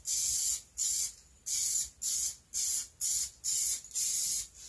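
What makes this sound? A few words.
spray paint can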